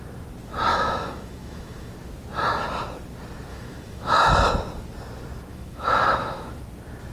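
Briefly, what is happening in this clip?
A person breathing hard from the exertion of climbing, close to the microphone.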